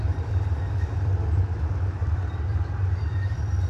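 GE diesel-electric locomotive's engine running with a steady deep rumble as the locomotive moves along the track.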